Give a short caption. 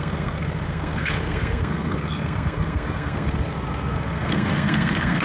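A small engine running steadily at a low idle-like pace.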